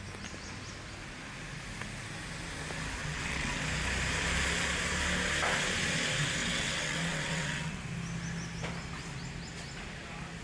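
Outdoor background noise like passing road traffic: a rush that swells over a few seconds and stops abruptly about seven and a half seconds in, over a steady low hum.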